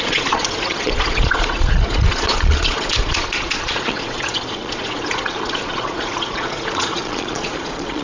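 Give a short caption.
Water from a handheld shower sprayer running over wet hair into a salon wash basin while fingers rub through the hair during a rinse.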